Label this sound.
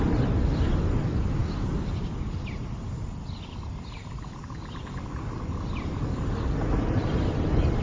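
ocean waves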